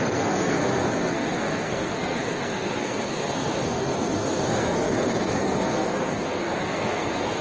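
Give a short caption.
Small surf breaking and washing up a sandy beach.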